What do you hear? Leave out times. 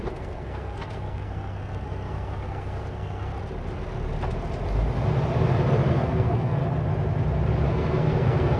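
A Kenworth W900L semi truck's diesel engine idling at a stop.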